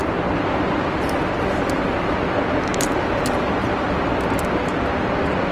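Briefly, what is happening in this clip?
A steady mechanical drone, with light metallic clinks of steel tire-chain links and a hook connector being handled.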